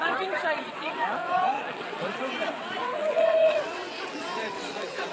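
Overlapping voices of children and adults chattering and calling out, with no clear words and one drawn-out call midway.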